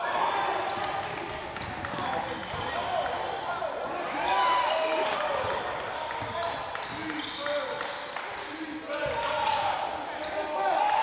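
Live game sound in a basketball gym: a basketball bouncing on the hardwood floor now and then, under indistinct shouts and calls from players and spectators, echoing in the hall.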